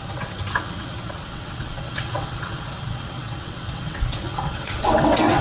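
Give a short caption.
Yufka börek shallow-frying in about a finger's depth of hot oil in a pan.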